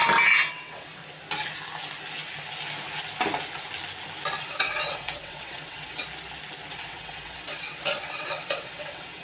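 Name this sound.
wok stirring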